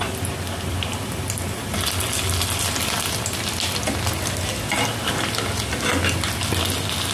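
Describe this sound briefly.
Potato and carrot fritters sizzling in hot oil in a nonstick frying pan.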